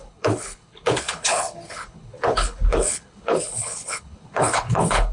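A pen drawing on a writing board, making a series of short scratching strokes about two a second as a box is drawn, with a low bump about two and a half seconds in and again near the end.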